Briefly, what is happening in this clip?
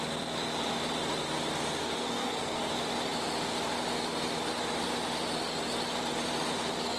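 Cessna 150's four-cylinder Continental O-200 engine and propeller running steadily in cruise flight, heard from inside the cabin together with the rush of the airflow.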